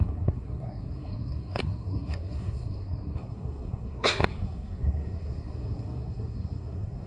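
Outdoor ambience: a low rumble under a faint, steady, high insect-like drone, broken by a few sharp clicks, the loudest a quick pair about four seconds in.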